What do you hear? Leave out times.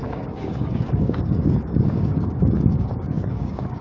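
Wind rumbling on a phone microphone, with a steady hiss of road noise from wet streets. It grows louder.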